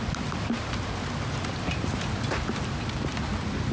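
Light rain falling, a soft steady patter with a few sharp drop ticks in the first second and one midway.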